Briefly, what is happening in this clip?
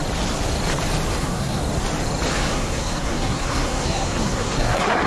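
Steady trickling and lapping of shallow running water.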